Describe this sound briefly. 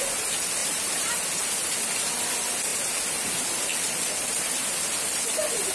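Rain falling steadily on leafy plants and a puddled dirt path, an even, unbroken hiss.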